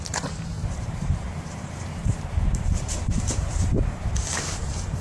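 Footsteps through dry fallen leaves on grass: a few irregular, uneven steps with short knocks.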